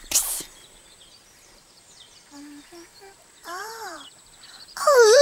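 Wordless character voice sounds: a quick vocal sound at the start, a rising-and-falling vocal 'ooh' about three and a half seconds in, and a louder vocal sound near the end. In between there is a quiet lull with a few soft short notes.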